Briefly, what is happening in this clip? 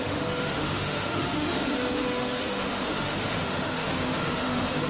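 Sawdust briquette production line running steadily: a continuous machine noise of fans, ducting airflow and motors, with a constant hum under an even hiss.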